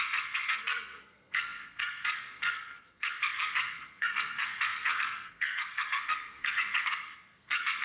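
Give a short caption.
Yellow-vented bulbul singing noisily.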